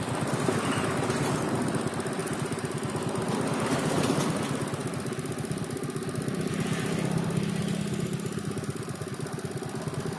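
Small engine running steadily with a fast, even pulse, and a single sharp click near the end.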